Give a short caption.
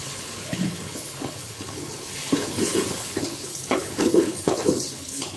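Water poured into a hot metal pot of fried fish and masala sizzles with a steady hiss that slowly dies down.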